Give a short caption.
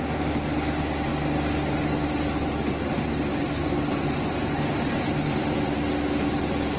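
Alsthom diesel locomotive's engine working under load as the train moves.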